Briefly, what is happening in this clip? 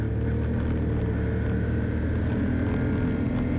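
Vehicle engine idling steadily.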